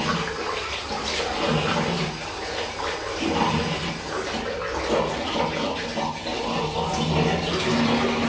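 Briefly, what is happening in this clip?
Bathroom sink tap running while water is cupped and splashed onto the lips and mouth, rinsing off a lip scrub.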